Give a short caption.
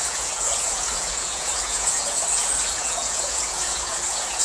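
Steady trickling and bubbling of pond water under the koi pond's covers.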